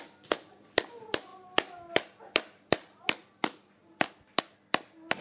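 A steady series of sharp taps, about two to three a second, evenly spaced.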